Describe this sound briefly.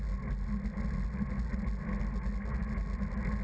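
Steady, heavy low rumble of wind buffeting the microphone of a camera on a moving rider, with road and vehicle noise underneath.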